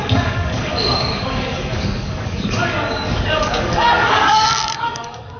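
Game sounds in a large sports hall: sharp knocks of ball or puck and sticks among players' shouts, with a louder shout near the end.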